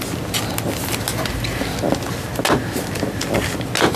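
Trading cards being flipped through by hand: faint short card flicks and snaps as each card slides off the stack, the two clearest about two and a half and four seconds in, over near silence.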